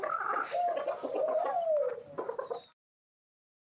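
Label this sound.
pheasant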